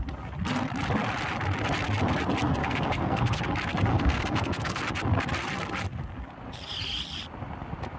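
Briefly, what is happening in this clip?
Vehicle travelling on the road: steady engine and road noise, with wind buffeting the microphone.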